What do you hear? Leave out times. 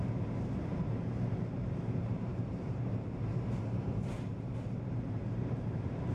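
Steady low drone of engine and tyre noise heard from inside a vehicle's cab cruising at highway speed.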